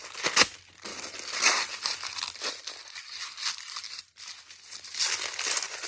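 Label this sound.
gift wrapping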